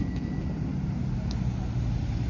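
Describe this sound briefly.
Several cars driving past one after another, their engines revving as they pull away.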